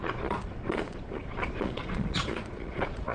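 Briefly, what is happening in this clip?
Close-miked chewing and biting of oven-baked chicken drumsticks, with many irregular wet smacks and clicks as meat is pulled off the bone.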